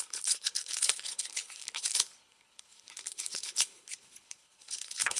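A foil trading-card booster pack wrapper being cut and torn open with scissors, crinkling and crackling densely for about two and a half seconds. Then come a few shorter crinkles as the opened wrapper is handled.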